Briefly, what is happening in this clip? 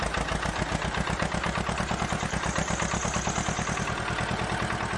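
Tractor diesel engine running with a fast, steady chugging knock.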